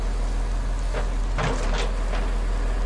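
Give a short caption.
Timber truck's engine running steadily during log loading, with a few sharp knocks and clunks from time to time.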